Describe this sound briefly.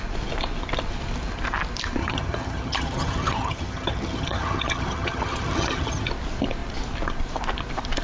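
Close-miked biting and chewing of a chocolate ice cream bar, with many short, crisp clicks and mouth sounds scattered through.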